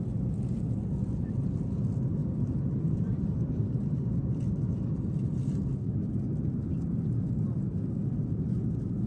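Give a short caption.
Airbus A330-200 cabin noise in cruise: a steady low drone of engines and airflow that does not change.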